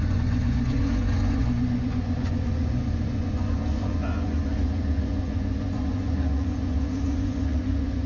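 Lamborghini Gallardo's V10 idling through its quad exhaust, with a slight lift in revs about half a second in before it settles back to a steady idle.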